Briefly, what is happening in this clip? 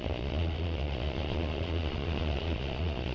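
Spec Miata's four-cylinder engine heard from on board at racing speed, its note climbing through the revs again and again.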